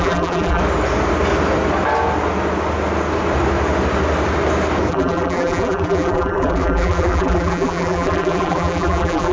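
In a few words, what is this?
extractor fan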